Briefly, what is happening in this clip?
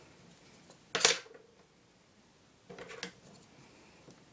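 A plastic ruler and pencil handled on a sheet of paper on a tabletop: scattered light taps and scrapes as the ruler is moved and set down.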